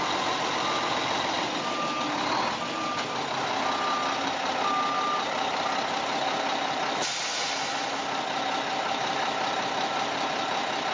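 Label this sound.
backup alarm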